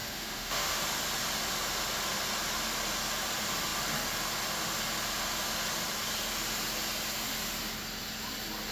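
Steady loud hiss of steam from the standing C38 class steam locomotive 3801, growing louder about half a second in and easing slightly near the end, with a low steady hum beneath.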